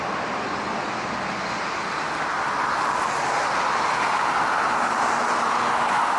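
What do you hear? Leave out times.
Boeing 757's twin turbofan engines at takeoff power as the airliner rolls along the runway and lifts off.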